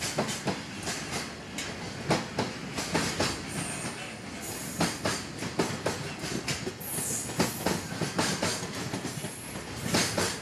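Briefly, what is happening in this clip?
JR Freight container wagons rolling past at speed, their wheels clacking over rail joints in a continuous rapid rhythm over a rumbling roar, with a few brief high squeals from the wheels.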